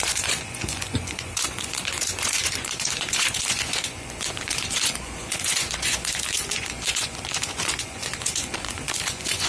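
Clear plastic packet crinkling and rustling as it is handled and a wristband strap is taken out of it, an irregular run of sharp crackles with one of the loudest about five and a half seconds in.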